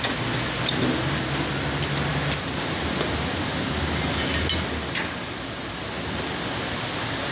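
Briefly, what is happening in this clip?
Steel spanner and bolts of a truck cab shock absorber mount clinking and tapping: scattered sharp metal clicks.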